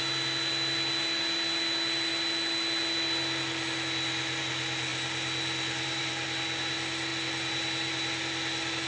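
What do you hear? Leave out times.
Work Sharp Ken Onion Edition electric belt sharpener running loud and steady with a high motor whine, its abrasive belt grinding the single-bevel blade of a pair of pruning shears.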